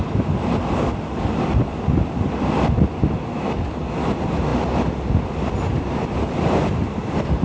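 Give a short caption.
Passenger carriage of a moving Thai ordinary-class train, heard from inside with its windows open. The wheels run on the track in a steady rumble.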